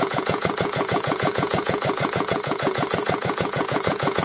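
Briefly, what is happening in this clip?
Old Yanmar single-cylinder diesel stationary engine running steadily with no load, a regular, even beat of firing strokes.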